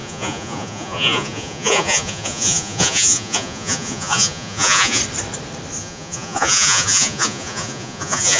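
Cardstock panels being handled and pressed down by hand on a cutting mat: scattered short rustles, scrapes and taps.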